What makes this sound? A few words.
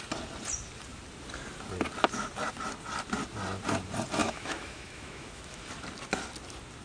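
knife cutting fish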